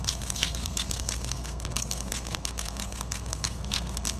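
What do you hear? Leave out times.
Several pen-like marking sticks taped to the fingers of a hand scratching and tapping rapidly over paper.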